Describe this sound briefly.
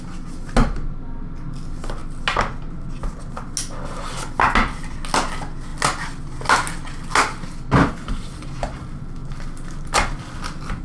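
Hands opening a cardboard trading-card box and handling the packs and cards inside. Scattered clicks, taps and rustles of cardboard and wrapper.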